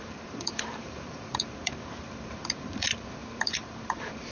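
Scattered computer clicks, about ten short sharp clicks over a few seconds as files are selected and dragged. A brief louder burst comes near the end.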